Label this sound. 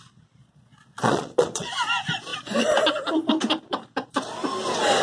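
clipboard handling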